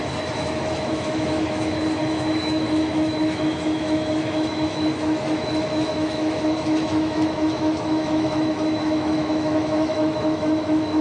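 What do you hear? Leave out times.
Steel coil slitting line running: its drives and rollers give a steady mechanical hum with a thin high whine and a quick, even pulsing as the sheet feeds through the slitter and rewinds.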